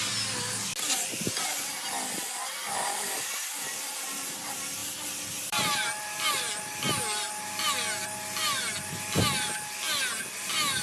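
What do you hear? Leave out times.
Woodworking tools on doussie wood.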